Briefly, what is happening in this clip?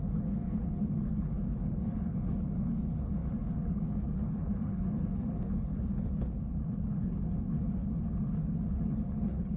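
Steady low rumble of wind and tyre noise from riding a bicycle, with a few faint clicks.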